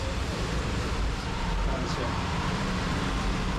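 Loud, steady low rumble of background noise, with faint voices over it.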